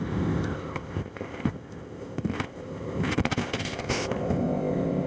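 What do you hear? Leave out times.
Small wooden boat's motor running steadily under way, with a few sharp knocks.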